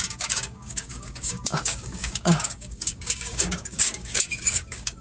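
Irregular clicks and knocks of hands working the defrost heater loose from its clips behind a commercial freezer's finned evaporator coil, over a low steady hum.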